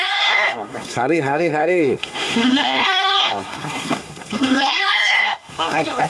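Goats bleating over and over, with three long, loud calls: one at the start, one in the middle and one near the end.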